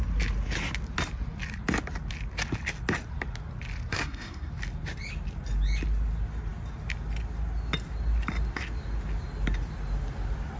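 Metal hand trowel scooping and scraping potting mix in a plastic plant pot: irregular crunching scrapes and sharp clicks as grit and the blade knock against the pot.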